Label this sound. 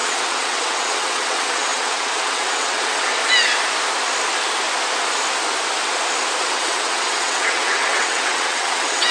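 rain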